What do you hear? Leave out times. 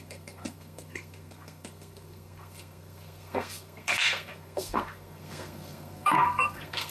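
Tableware handled on a table: a run of light clicks and taps.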